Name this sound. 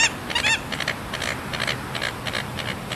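waterfowl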